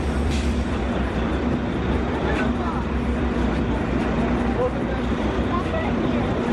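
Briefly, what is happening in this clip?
City street noise dominated by the steady low rumble of a large vehicle's engine idling close by.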